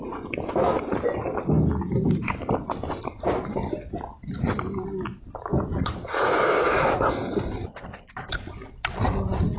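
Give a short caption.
Close-up chewing and biting of pig's feet and rice eaten by hand.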